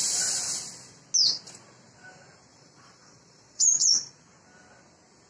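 Sunbird giving short, sharp, high chirps that drop in pitch: one about one and a half seconds in, then a quick pair about four seconds in. At the start a loud hissing rush of noise fades out over about a second.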